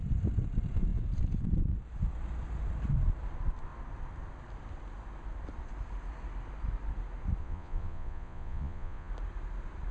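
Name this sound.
wind noise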